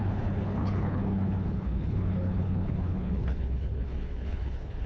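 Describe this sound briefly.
Traffic noise heard from a moving e-bike.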